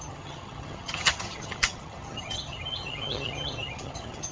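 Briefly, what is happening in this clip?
Outdoor ambience: a steady low rumble.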